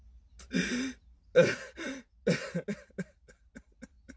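A man sobbing: a run of short, loud crying sobs and catching breaths starting about half a second in, trailing off into faint breathy sounds.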